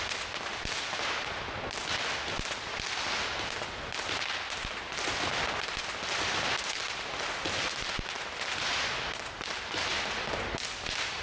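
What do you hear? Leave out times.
Whip cracking in a rapid freestyle routine.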